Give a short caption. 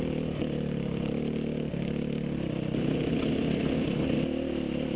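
Enduro dirt bike engine ridden along a trail, revving up and down again and again through the throttle and gears, heard from the rider's helmet camera.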